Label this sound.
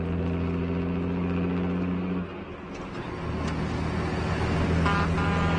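truck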